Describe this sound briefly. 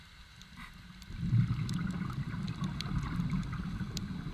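Scuba diver breathing through a regulator underwater.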